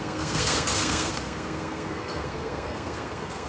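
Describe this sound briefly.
Inside a city transit bus under way: steady engine and road rumble with a low hum, and scattered short rattles from the body and fittings.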